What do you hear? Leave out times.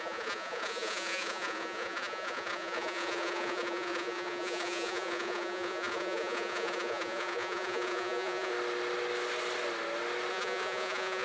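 Tigercat LH855D tracked harvester running steadily under load, its engine and hydraulics holding a drone with shifting pitch, while the Ponsse H8 HD harvester head feeds and saws spruce stems.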